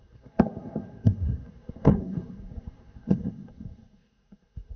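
Handling noise on a handheld microphone: about five loud knocks and thumps, each with a short low rumble after it, as the microphone is lowered and handled.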